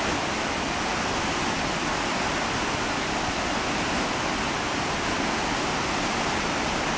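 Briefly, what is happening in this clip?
Spokane River in spring runoff pouring through the open gates of the Post Falls Dam and down a rocky gorge: a loud, steady rush of white water.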